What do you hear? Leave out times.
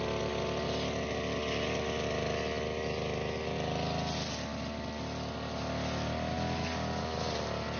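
Backpack brush cutter's petrol engine running at high speed while its line head cuts grass and weeds.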